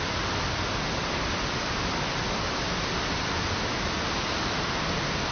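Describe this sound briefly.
Steady rushing of water through a narrow shale gorge: a waterfall and its stream, running loud and even without a break.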